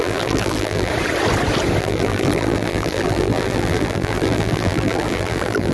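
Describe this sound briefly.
Lake water sloshing and splashing around legs wading through it, with wind rumbling on the microphone and a few small splashes and clicks.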